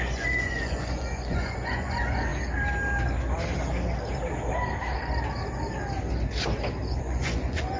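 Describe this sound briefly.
A rooster crowing, faint, over a steady low rumble.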